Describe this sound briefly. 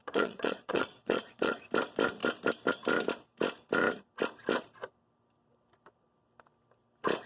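Small nitro glow engine of an HPI Savage 25 RC monster truck being pull-started: several bursts of rapid cranking strokes with pauses between pulls. It is hard to start because its fuel line had been taken off and it is low on fuel.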